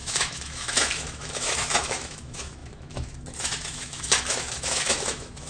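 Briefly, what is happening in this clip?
Cellophane wrappers of Panini Prizm Cello basketball card packs being torn open and crinkled by hand.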